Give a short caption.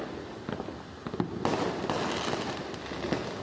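Many fireworks going off at once across a town: frequent sharp bangs over a steady crackle, with no pause.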